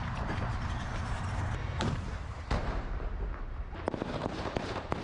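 Combat gunfire: a steady low rumble, then sharp gunshot cracks from about two seconds in, coming irregularly for the rest of the time, the loudest a little before the three-second mark.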